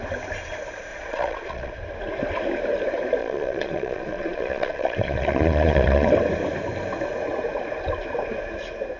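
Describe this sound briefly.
Underwater recording of scuba regulator exhaust bubbles.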